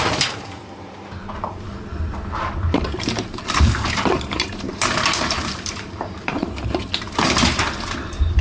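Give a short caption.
Hammer blows on a crumbling cave ceiling, knocking loose plaster and rock that falls as rubble, in an irregular run of strikes with stretches of rattling debris. The loose material is being chipped away to get back to solid rock.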